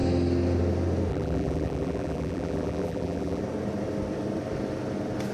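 A steady low hum with an even hiss over it. A few held tones fade out about half a second in.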